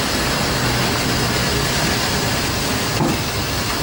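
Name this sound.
shower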